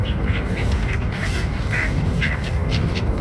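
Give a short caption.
A group of ducks quacking and chattering, many short calls following one another.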